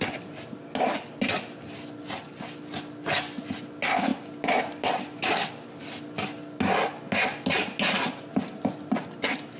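A metal spoon stirring a thick mixture of mashed banana and oatmeal in a plastic mixing bowl: irregular scrapes and knocks of the spoon against the bowl, coming in quick clusters.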